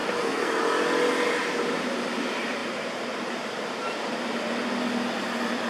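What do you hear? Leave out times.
Road traffic: motor vehicles passing on the road.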